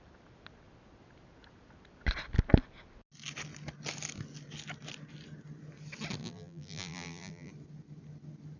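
Crunching and rustling close to the microphone: a few loud crunches about two seconds in, then scattered crackling over a low steady hum.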